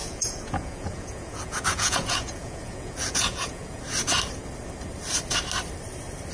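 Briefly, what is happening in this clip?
Kitchen knife cutting eggplant on a wooden cutting board.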